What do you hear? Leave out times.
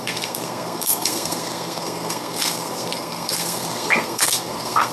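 Hands kneading a soft, oily flour dough in a stainless steel bowl: faint, irregular wet squishing and sticky smacks, the oil just worked into the dough.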